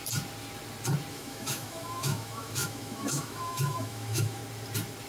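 A cleaver chopping on a round wooden chopping block: about ten evenly paced knocks, a little under two a second.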